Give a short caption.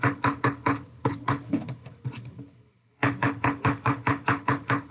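Chef's knife slicing mushroom caps on a cutting board.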